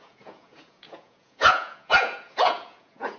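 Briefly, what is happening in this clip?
Puppy barking at its own reflection in a mirror: short, sharp, high yaps, often in pairs or quick runs of three or four, about fifteen in all.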